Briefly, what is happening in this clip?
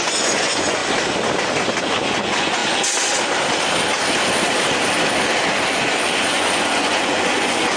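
Chepe passenger train's wheels running on the rails, a loud steady rolling noise heard from an open coach window.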